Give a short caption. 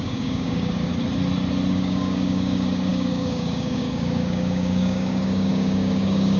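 Diesel engine of a loaded logging truck pulling hard up a gravel grade. It runs steadily with small shifts in pitch and grows gradually louder as the truck approaches.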